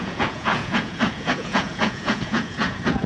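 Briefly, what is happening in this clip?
Steam locomotive working a train away.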